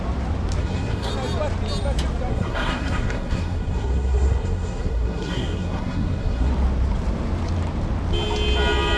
Qalandiya Checkpoint, watchtower - Palestinian kids throwing stones against watchtower
At the end of a demonstration at Qalandiya checkpoint, some Palestinian kids started throwing stones and rocks against a watchtower of the Israeli army